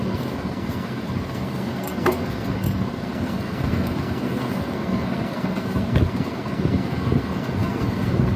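Cotton fabric being handled and rustling close to the microphone, over a steady low hum, with a single click about two seconds in.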